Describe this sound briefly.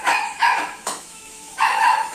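A dog barking.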